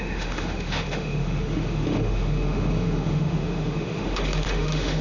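A spring airsoft rifle being handled: light clicks and knocks, two about half a second in and a quick cluster near the end, over a steady low rumble.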